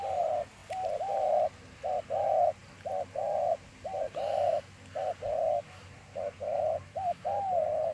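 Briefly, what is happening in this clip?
Spotted doves cooing close by: short arched coos in twos and threes, repeated over and over.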